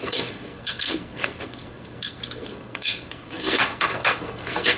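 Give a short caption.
Steel hand tools clinking and clattering against metal as a socket and ratchet are fitted and worked on a motorcycle's fork triple-clamp bolts.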